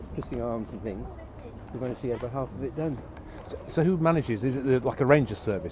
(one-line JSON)
{"title": "Walk Three: Friends of Efford Valley", "date": "2010-10-04 16:08:00", "latitude": "50.39", "longitude": "-4.10", "altitude": "69", "timezone": "Europe/Berlin"}